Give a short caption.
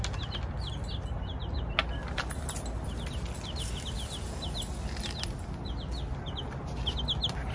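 Baby chicks peeping: short, high, quick notes repeated in runs.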